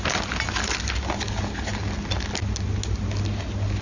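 Plastic packaging and sticker sheets crinkling and rustling as they are handled, with a few sharp ticks, over a low steady hum.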